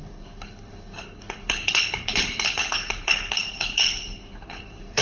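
A glass mixing bowl being tapped: a quick run of more than a dozen sharp clinks with a short glassy ring, starting about one and a half seconds in, then one louder clink near the end.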